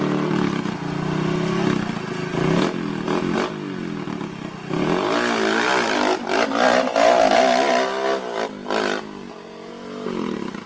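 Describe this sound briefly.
Dirt bike engine revving hard and unevenly, rising and falling in pitch as the bike labours up a steep hill climb, with a few knocks and clatters from the bike on the rocky ground.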